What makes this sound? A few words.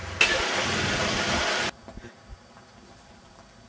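car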